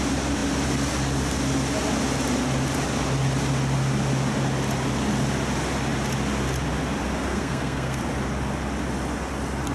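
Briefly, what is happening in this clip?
River cruise boat underway: a steady engine drone with the rush of water and wind.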